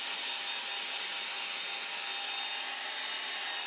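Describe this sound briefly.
Handheld hair dryer running steadily, blowing on wet watercolour paper: an even rush of air with a steady motor whine through it.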